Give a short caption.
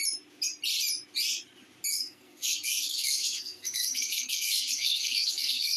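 Lovebirds chattering in a cage: shrill, dense twittering and squawking in long runs broken by short pauses, several birds calling at once. A faint steady hum sits underneath.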